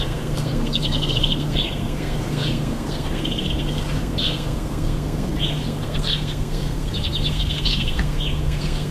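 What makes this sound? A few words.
songbird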